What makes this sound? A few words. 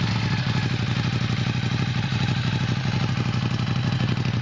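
motorcycle engine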